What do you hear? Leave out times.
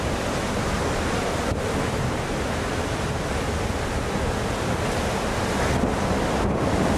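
Gale-force wind buffeting the microphone over the rush of a storm-tossed sea: a loud, steady noise with no engine or voice standing out.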